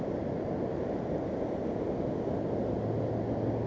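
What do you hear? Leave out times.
Steady rushing of a flooded river, fast churning water running high and hard.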